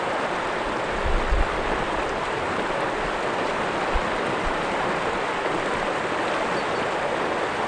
Zollstraße, Neuenburg am Rhein, Deutschland - Rheinplätchern
Plätchern des Rheins kurz vor der Grenze zu Frankreich
Neuenburg am Rhein, Germany, 6 May, 14:43